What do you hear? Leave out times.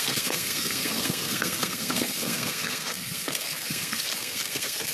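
YT Jeffsy mountain bike rolling over a wet, leaf-covered trail of roots and rocks, with steady tyre noise and frequent rattling knocks from the bike.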